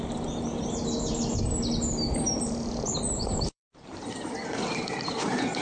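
Woodland birdsong: a small songbird sings a quick run of high chirping notes about one and a half seconds in, over a low rumble. The sound cuts out for a moment about three and a half seconds in, then faint ticks and rustles follow.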